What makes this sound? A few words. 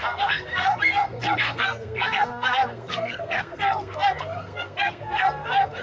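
dog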